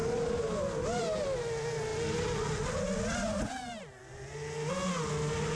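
The brushless motors and propellers of an AstroX X5 five-inch FPV quadcopter whine as it flies, the pitch rising and falling with the throttle. About three and a half seconds in, the pitch drops sharply and the sound briefly fades as the throttle is cut, then climbs back up.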